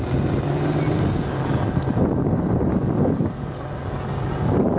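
Engine of an off-road competition trial truck running under load as the truck crawls over a steep bank. The note drops off a little past the middle and picks up again near the end.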